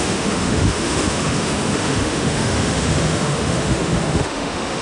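Steady rush of falling and splashing water, from a garden fountain jet and a rocky cascade. The hiss eases slightly near the end.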